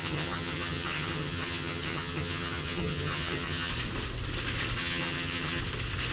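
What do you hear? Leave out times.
New Holland tractor engine running steadily, with a held drone over the engine noise.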